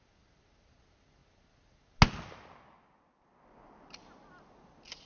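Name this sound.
gunshot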